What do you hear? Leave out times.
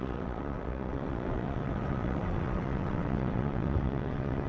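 Diesel engine of a semi truck idling with a steady, loud hum.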